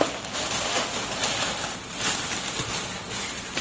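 Thin clear plastic bag crinkling and rustling in irregular crackles as it is pulled open by hand.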